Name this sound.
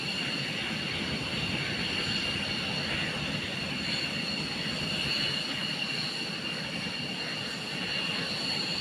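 jet engine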